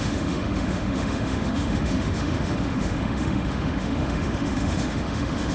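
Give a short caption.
Blue colored pencil scratching on paper in quick repeated back-and-forth shading strokes.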